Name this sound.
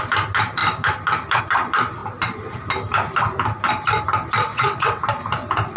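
spoon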